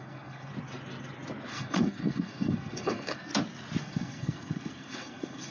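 Handling noise from a car's doors and interior: a string of sharp clicks and knocks, the loudest about two seconds in and another strong one about three and a half seconds in, over a steady low hum.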